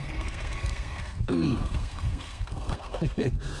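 Brief wordless voice sounds from a man, loudest about one and a half seconds in and again near the end, over steady low wind-and-water rumble on the microphone.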